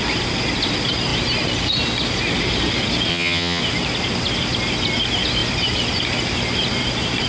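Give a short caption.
Many small birds chirping and twittering without pause, a dense chorus of short high calls over a steady faint background hiss.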